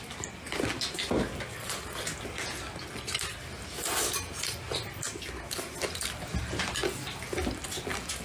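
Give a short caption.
Close-up eating sounds: chewing and wet mouth noises, with chopsticks clicking against the bowl as food is picked up. These come as many short, irregular clicks.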